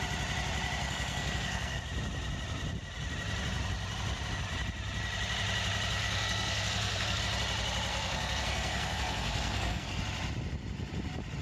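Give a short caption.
Suzuki V-Strom 1000's V-twin engine idling steadily.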